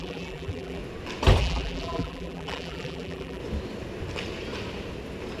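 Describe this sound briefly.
Roller hockey play on an indoor sport-tile rink.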